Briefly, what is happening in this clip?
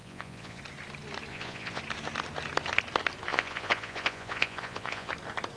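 Audience applauding.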